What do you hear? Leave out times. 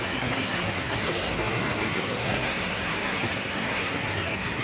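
Strong storm wind and heavy rain, with gusts buffeting the phone's microphone in a dense, steady rushing noise.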